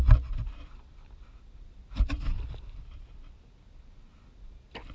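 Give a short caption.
A stretchy Wubble ball packed with water balloons being handled, giving rubbery scraping and rustling.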